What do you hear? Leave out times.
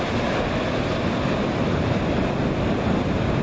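Ocean surf breaking and washing over a rocky reef flat, a steady rush of water, with wind buffeting the microphone.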